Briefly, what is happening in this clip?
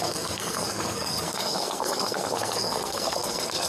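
Masala fish curry gravy boiling in a kadai: a steady bubbling full of small pops.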